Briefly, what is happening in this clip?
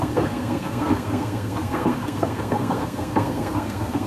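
LG TurboWash front-loading washing machine's drum tumbling a wet cotton load in sudsy water during the steam main wash: a steady motor hum with irregular splashes and soft thuds as the laundry drops in the drum.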